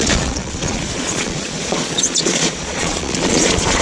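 Broad-leaved swamp plants rustling irregularly as hands push through and part the leaves and stems, with a few faint clicks.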